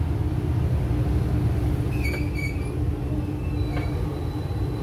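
Cabin noise from inside a city bus: a steady low engine-and-road rumble with a constant droning hum. Two brief high squeaks come about two seconds in.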